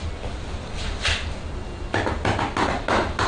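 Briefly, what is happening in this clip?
Hands patting and slapping on a person's arm during a massage. A few single sharp pats come first.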